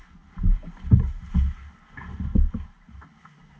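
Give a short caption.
Camera handling noise: scattered low knocks and bumps.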